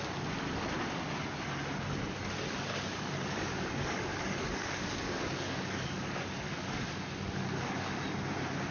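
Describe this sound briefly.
A center console boat's engines running past at speed.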